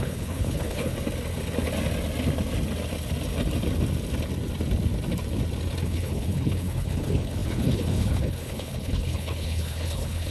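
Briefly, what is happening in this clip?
1953 Farmall tractor engine running steadily while the tractor pulls a rear grading blade along a gravel driveway.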